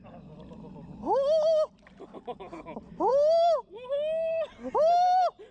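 A person's voice giving four high, drawn-out calls, each rising and then falling in pitch, about a second apart, starting about a second in.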